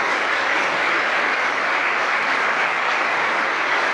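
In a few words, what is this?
audience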